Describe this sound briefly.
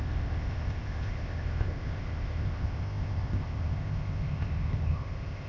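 Diesel engine of a CAT-powered Kenworth T800H tandem dump truck, running loud through its exhaust stacks as the truck pulls away.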